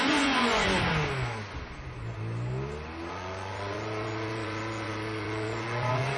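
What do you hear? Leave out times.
Ferrari V8 engine being revved.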